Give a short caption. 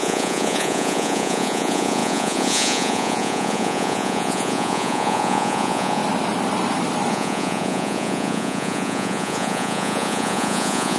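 A vehicle engine idling steadily.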